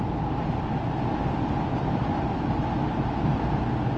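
Steady road and engine noise inside a moving motorhome's cab, with a constant tone running through it.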